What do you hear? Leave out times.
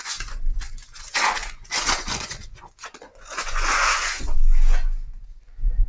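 Foil wrappers of 2021 Topps baseball card jumbo packs being torn open and crinkled, with cards rustling between the hands in irregular bursts.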